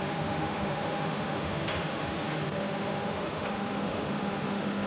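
Steady machinery drone of a parked airliner heard at its open forward cabin door: a low hum and a steady whine over a constant rush of air, with a few light clicks near the middle.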